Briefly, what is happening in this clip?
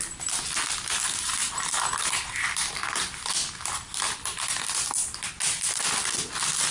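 Clear plastic sleeve of a scrapbooking paper pad crinkling as it is opened and handled, with the sheets sliding against it: irregular crackles and rustles.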